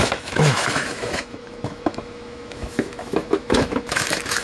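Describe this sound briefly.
Plastic packaging crinkling and rustling with scattered clicks and knocks as a new multimeter and its bagged test leads are unpacked and handled.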